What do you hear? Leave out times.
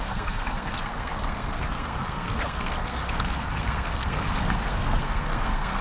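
River water flowing steadily: a continuous rush and babble of running water with fine splashes throughout.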